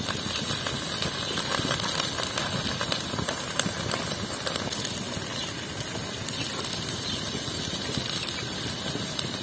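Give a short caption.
Ground lamb, onion and peppers sizzling steadily in a frying pan over a wood fire, with many small crackles and pops.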